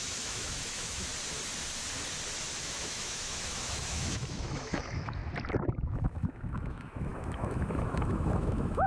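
Waterfall: the steady, loud hiss of falling water. About four and a half seconds in, the sound turns abruptly muffled to a churning low underwater rumble as the camera goes beneath the surface of the plunge pool, with a brief falling tone near the end.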